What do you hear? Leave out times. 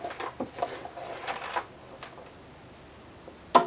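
Small clicks and scrapes of a plastic measuring spoon scooping sugar and tipping it into a bread machine pan.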